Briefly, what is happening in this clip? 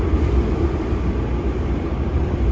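Interior of a MARTA rapid-transit rail car in motion.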